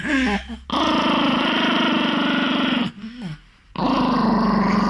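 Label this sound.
dog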